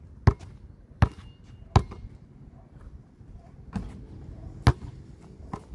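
Basketball bouncing sharply on hard pavement: three dribbles about three-quarters of a second apart, then two more bounces a few seconds later. Right at the start there is a loud knock and rustle as the phone filming is handled.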